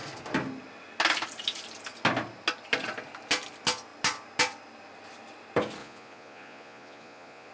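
Plastic colander of salmon roe handled in a stainless steel sink as the roe drains. A brief splash of water comes first, then a quick run of sharp knocks against the sink and one more knock about a second later.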